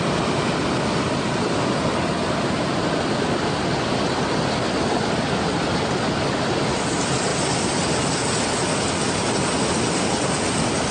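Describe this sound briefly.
River rapids rushing over rock ledges.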